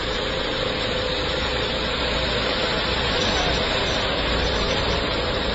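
Tata Safari SUV's engine running as the vehicle moves slowly at walking pace, a steady low rumble with a faint steady hum.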